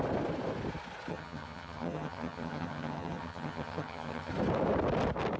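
Hino Profia truck's diesel engine idling steadily, with wind buffeting the microphone, louder in the last second or so.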